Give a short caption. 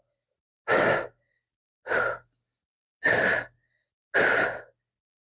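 A person breathing hard while exercising.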